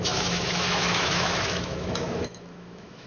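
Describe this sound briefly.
A pot of meat and meatballs in dark braising sauce bubbling at a simmer.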